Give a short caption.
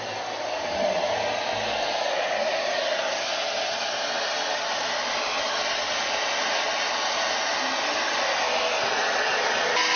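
Hair dryer running steadily.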